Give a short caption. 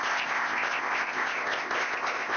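Audience of a few dozen people applauding, steady and loud, with dense overlapping hand claps throughout.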